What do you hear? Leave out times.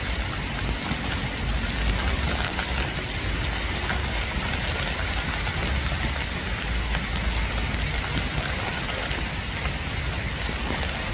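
Steady rain falling.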